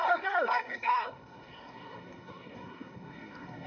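A spectator shouting a quick string of short calls ("Turn!") for about the first second. Then a quieter stretch of faint background voices and the soft hoofbeats of horses galloping on an arena's dirt footing.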